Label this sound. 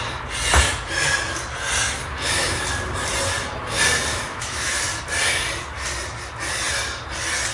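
breathing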